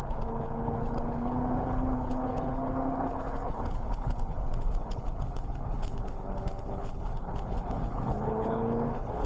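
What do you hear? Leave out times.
Chevrolet Corvette C6's V8 engine pulling hard on track, heard from inside the car over tyre and wind noise.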